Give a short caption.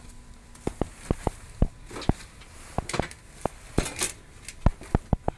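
Hands rummaging through stored belongings: a run of sharp knocks and clinks as objects are picked up and set down.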